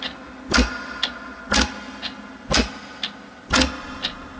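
Clock ticking, faint: a sharper tick about once a second with a softer tock halfway between each.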